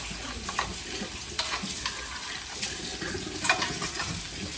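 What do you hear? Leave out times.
Canned corned beef frying in a non-stick pan with a steady sizzle, while a utensil stirs and breaks it up, scraping and tapping against the pan again and again.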